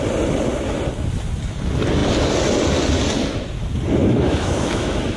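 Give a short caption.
Snowboard sliding down groomed snow, its edge scraping and hissing in surges that swell and fade several times as it turns, mixed with wind buffeting the action camera's microphone.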